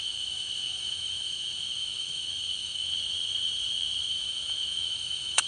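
Crickets trilling in a steady, unbroken high chorus, with two brief clicks about a second before the end.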